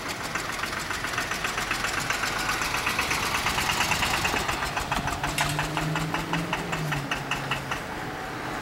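An engine running with a rapid, even ticking that grows louder toward the middle and then fades.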